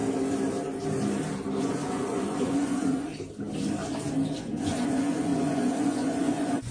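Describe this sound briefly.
A steady hum with several fixed tones and a few light clicks.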